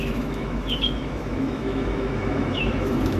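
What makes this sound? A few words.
lovebird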